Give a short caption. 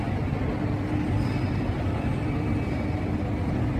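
Steady low hum over an even rushing noise, the sound of a large indoor hall's ventilation running.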